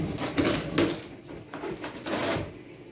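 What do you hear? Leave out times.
Cardboard box and packing inserts being handled and pulled out.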